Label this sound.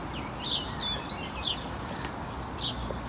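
bird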